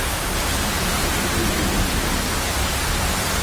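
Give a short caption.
Thunderstorm: steady rain hiss with rolling thunder.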